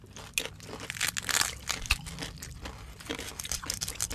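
Crisp roast suckling-pig skin crackling and crunching, close to the microphone, as it is torn apart and chewed. Dense, irregular crackles, busiest a second or two in.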